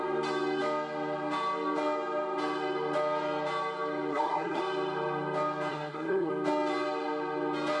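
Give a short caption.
Swinging church bells of a four-bell peal in E-flat, G, B-flat and E-flat, bronze bells cast by Rüetschi in 1888, ringing together.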